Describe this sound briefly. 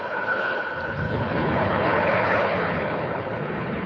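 Dassault Rafale's twin Snecma M88 jet engines on landing approach with gear down: a high whine over a steady jet rush that swells as the fighter comes overhead.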